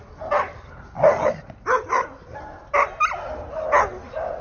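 Dogs barking during rough play, a string of short, sharp barks coming irregularly, about two a second at times.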